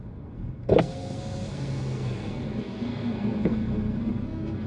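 A loud click about a second in, then the Fiat Panda's electric window running as it lowers, with outside road noise growing louder as a hiss. There is a smaller click a couple of seconds later.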